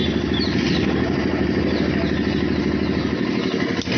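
A motorcycle engine idling steadily, with an even, rapid put-put beat. It dips briefly with a sharp click about three and a half seconds in.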